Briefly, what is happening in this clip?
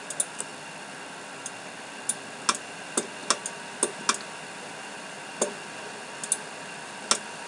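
Computer mouse clicking: scattered, irregular sharp clicks, some in quick pairs like double-clicks, over a faint steady background hiss.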